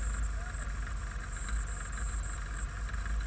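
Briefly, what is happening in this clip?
Motorboat running steadily under way, a constant low rumble with a few steady tones above it, and faint voices now and then.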